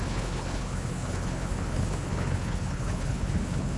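A boat's engine running steadily as the boat motors along, a low hum mixed with the rush of wind and water.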